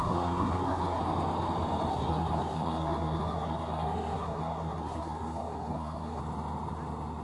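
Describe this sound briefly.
Maxxi NDR85 combine harvester running steadily while harvesting rice.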